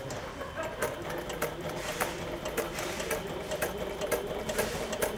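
Sailrite sewing machine stitching slowly through a coil zipper: an even run of needle ticks over a faint motor hum.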